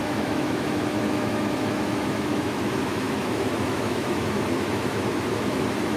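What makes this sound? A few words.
diesel generator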